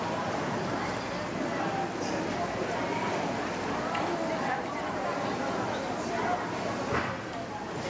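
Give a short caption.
Fish market crowd chatter: many voices talking over one another at a steady level, with water running and splashing in the seafood tanks.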